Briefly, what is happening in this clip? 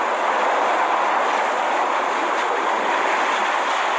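Loud, steady roar of Category 5 hurricane winds driving heavy rain, without a break.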